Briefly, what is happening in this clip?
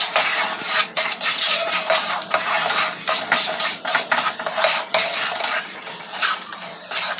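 A spatula scraping and folding a thick cashew-and-sugar-syrup dough around a non-stick pan, with irregular knocks of the spatula against the pan.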